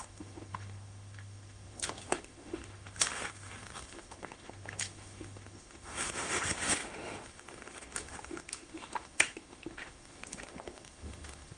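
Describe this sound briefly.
Close-miked eating of catfish head in banga soup: a person chewing, biting and working the fish in the mouth, with irregular wet clicks and smacks.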